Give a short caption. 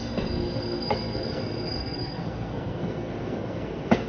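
E217-series electric train pulling away and gathering speed.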